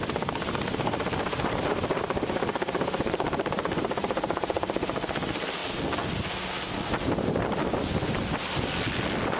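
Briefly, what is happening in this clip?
Sikorsky S-58 helicopter running on the ground, its rotor turning steadily with a high whine.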